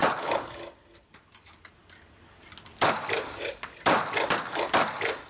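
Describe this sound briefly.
9 mm shots from a Glock 17 pistol mounted in a Roni carbine stock, fired singly and in quick strings of several shots, each echoing off the walls of an indoor range.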